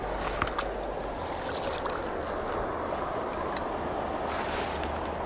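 Steady rushing noise of a flowing river, with wind rumbling on the microphone.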